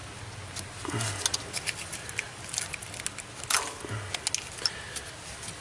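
Irregular small plastic clicks and taps as ignition-coil electrical connectors are unlatched and pulled off the coils of an engine that is switched off, with a few soft knocks from handling parts, against a light patter of rain.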